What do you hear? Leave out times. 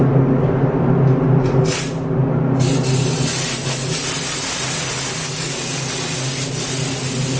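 Steady hum of a paint booth's ventilation fan.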